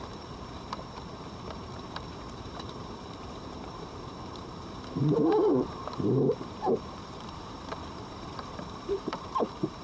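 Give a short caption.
Red foxes making short vocal sounds while feeding side by side at the food plates.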